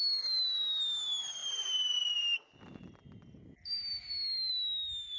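Homemade rockets made from 'pháo chuột' whistling firecrackers going off: two loud, shrill whistles, each falling steadily in pitch for nearly three seconds. The second starts about four seconds in, after a short low crackle.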